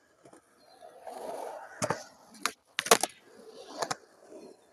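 Skateboard rolling over concrete, its wheels rumbling as it passes close, with several sharp clacks of the board, the loudest about three seconds in.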